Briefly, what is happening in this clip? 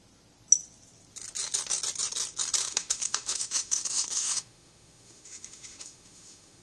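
A printed book page being split into strips: a sharp click.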